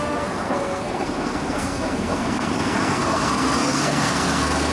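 A motor vehicle approaching and passing close by, its low engine hum and tyre noise growing steadily louder and loudest near the end.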